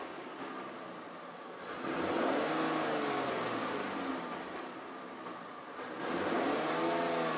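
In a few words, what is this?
car engine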